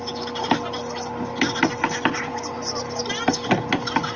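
Kitchen knife cutting raw chicken breast on a wooden cutting board: a series of sharp, irregular knocks as the blade meets the board, over a steady hum.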